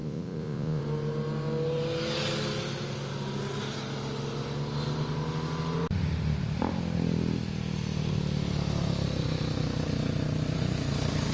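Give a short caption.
Motorcycle engines revving and accelerating as bikes ride through a tight bend one after another, their pitch rising and falling with throttle and gear changes. The sound changes abruptly several times as one bike's engine gives way to the next.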